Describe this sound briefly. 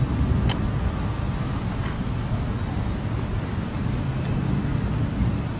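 Steady low outdoor background rumble with wind on the microphone, and a few faint, short high tones scattered through it.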